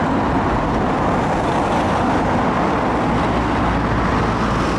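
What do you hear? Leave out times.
Airbus A321neo's CFM LEAP-1A turbofan engines on approach to land: a loud, steady jet rush.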